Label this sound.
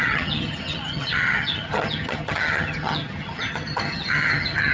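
chicken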